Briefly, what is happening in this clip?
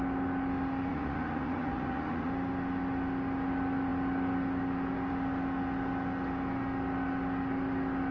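A ferry's engines and onboard machinery droning steadily while the ship berths: a constant low hum with a fainter whine above it, unchanging in pitch.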